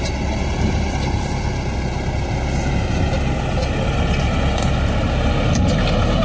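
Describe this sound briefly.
Mahindra Bolero pickup's engine running as the truck drives down a steep grassy slope, growing gradually louder as it comes nearer.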